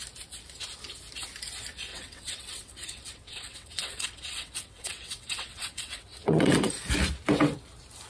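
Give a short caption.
Small metal parts of a bicycle friction gear shifter clicking and knocking as they are taken apart by hand, with faint scattered handling sounds.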